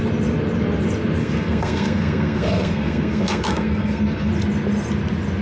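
Scissors snipping loose thread ends, a few short sharp clicks, over a steady low hum.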